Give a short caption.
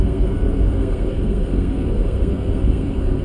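Car driving on a slushy road: a steady low engine and road rumble with tyre hiss.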